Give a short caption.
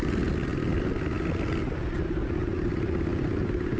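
Honda Shadow 750 ACE's V-twin engine running steadily while cruising down a town street.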